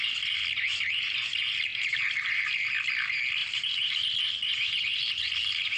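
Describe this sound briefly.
Swiftlet lure call: a dense, unbroken twittering of rapid high chirps from edible-nest swiftlets, the recorded call played to draw swiftlets in to roost and nest.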